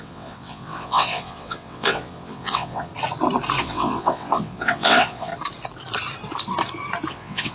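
Close-up chewing of a mouthful of instant noodles, with irregular short clicks and mouth noises, the loudest about five seconds in.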